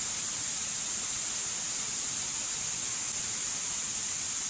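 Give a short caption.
A high-capacity wheat cleaning machine running, with a steady high hiss that holds without change.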